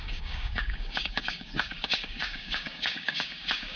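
An irregular run of sharp clicks and ticks, a few a second, from a bicycle wheel and its tyre being handled during a roadside puncture repair.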